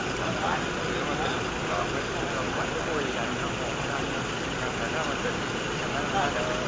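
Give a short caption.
A vehicle engine idling steadily, with people talking faintly over it.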